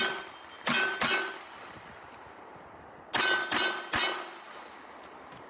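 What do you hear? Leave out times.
Glock 19X 9mm pistol shots in quick strings of three.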